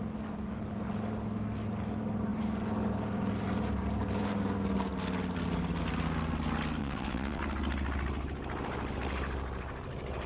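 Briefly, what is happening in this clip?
Twin-engine B-25 Mitchell bombers flying low passes, their two Wright R-2600 radial engines droning. The first aircraft's engine note drops in pitch and fades as it flies away.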